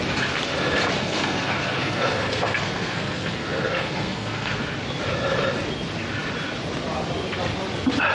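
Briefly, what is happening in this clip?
Motor scooter running at low speed along a wet dirt lane, a steady hum and rumble of engine and tyres.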